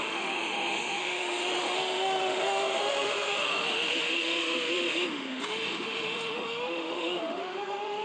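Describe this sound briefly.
Go-kart engine running hard and revving up and down, its pitch falling and rising several times.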